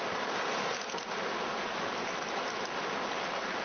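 River water rushing steadily over a shallow stony riffle, an even rush with no breaks. A few faint high ticks sound about a second in.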